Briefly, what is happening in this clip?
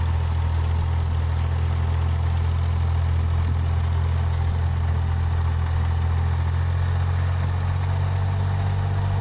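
Farm tractor engine running steadily as it drives a PTO-powered Ford 501 sickle bar mower through tall grass.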